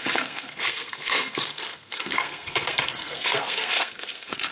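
Clear plastic blister packaging crinkling and crackling in irregular bursts as hands work at it to open the toy package, with a sharp snap about a second in.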